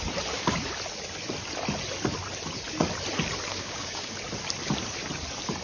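Water rushing and splashing past a Hobie iTrek 9 inflatable kayak driven by its pedal-powered Mirage fin drive, under way at speed. Short knocks and slaps come irregularly, a few every second, over a steady wash.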